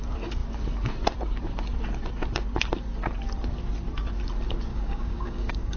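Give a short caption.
Close-miked eating sounds: wet mouth clicks and soft chewing of cream cake, scattered irregularly, over a steady low hum.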